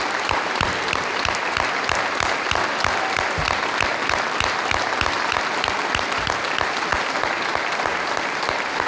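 An audience applauding steadily, with one person's claps close by standing out as sharp, regular claps about three to four a second over the sound of the crowd.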